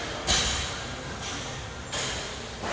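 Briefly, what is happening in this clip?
A set of presses on a plate-loaded shoulder press machine.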